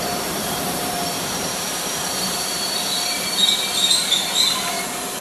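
ÖBB passenger coaches rolling past on the rails, their wheels squealing with thin high tones, rising to a burst of loud high-pitched screeches about three and a half seconds in. The sound cuts off abruptly about five seconds in, leaving a much quieter background.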